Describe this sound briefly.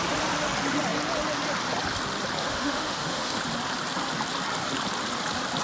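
A stream flowing: steady rushing water.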